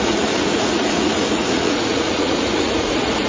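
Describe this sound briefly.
Steady, even roar of a running blacksmith's forge, with no hammer strikes.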